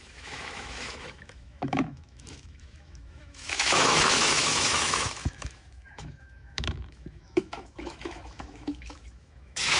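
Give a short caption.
Sea snails being washed by hand in a plastic basin of water: water sloshing and splashing in three long bursts, with scattered clicks between them.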